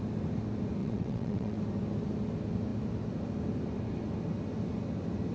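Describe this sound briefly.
Mercedes-Benz Actros 1844's V6 diesel engine running steadily under way, a steady low drone heard through the open cab window.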